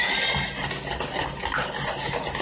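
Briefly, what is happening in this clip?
Wire whisk beating eggs into sweet potato pie filling, clinking against the mixing bowl in a repeated rhythm.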